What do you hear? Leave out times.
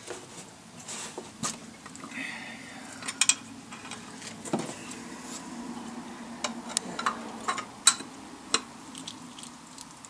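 A metal pry tool clicking, scraping and knocking against the cast aluminium case of a Tremec T56 six-speed transmission as its front cover is pried loose. The sharp ticks and knocks come irregularly, because the cover is tight and hard to work off.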